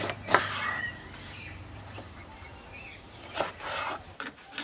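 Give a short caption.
Kitchen knife cutting spiny gourd on a wooden chopping board.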